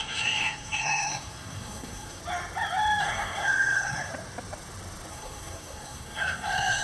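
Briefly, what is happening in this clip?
Rhode Island Red rooster crowing: a couple of short calls.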